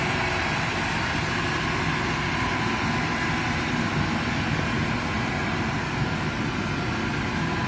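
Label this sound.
excavator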